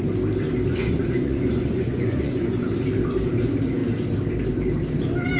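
Tap water pouring in a steady stream from a faucet into a sink basin. Near the end a drawn-out pitched call starts over the running water.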